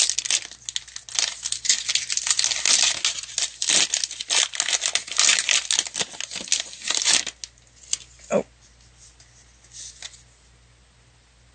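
A Pokémon Sword and Shield booster pack's foil wrapper being torn open and crinkled in the hands, a dense crackling that stops about seven seconds in, followed by a few soft clicks.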